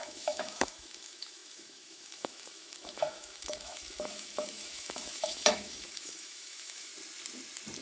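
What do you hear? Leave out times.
Sliced garlic sizzling in hot olive oil in a frying pan, while a wooden spoon stirs it, knocking and scraping against the pan in irregular clusters of taps.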